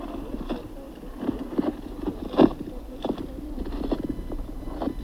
Utena, Lithuania, ice skaters
frozen lake, ice skaters. contact mics on ice